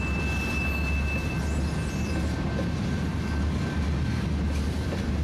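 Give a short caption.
Freight cars rolling past close by.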